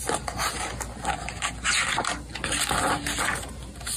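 Pages of a hardcover picture book being turned, a run of irregular paper rustling and crinkling that lasts about three and a half seconds.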